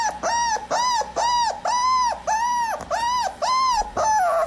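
A corgi puppy giving a steady run of high-pitched yips, about two a second, each one rising and falling in pitch, ending with a longer falling yip near the end.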